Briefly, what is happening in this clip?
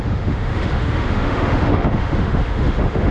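Husqvarna 701 enduro's single-cylinder engine running steadily as the bike rides along a gravel track, with wind noise on the microphone.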